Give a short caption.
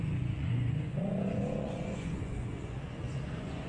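Busy city road traffic passing close by: engines of cars, trucks and motorbikes running.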